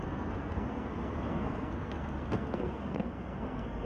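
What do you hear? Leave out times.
Steady road-traffic noise.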